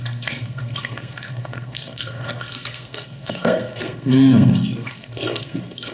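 Close-up chewing and crunching of fried chicken nuggets: many small crisp bite and mouth clicks, with one sharp crunch a little past the middle. A brief hummed voice sound, the loudest thing, comes about two-thirds of the way through.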